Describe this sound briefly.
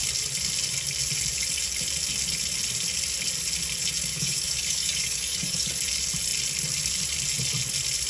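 Faucet water running steadily into a stainless steel kitchen sink and pouring down through an open basket strainer drain, which is draining freely.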